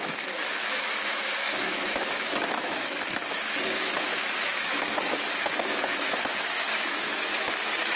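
Fireworks going off in a display: a rapid, irregular run of sharp pops and bangs over a continuous hiss.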